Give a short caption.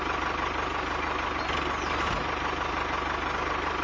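Steady engine-like running sound for a toy mini tractor.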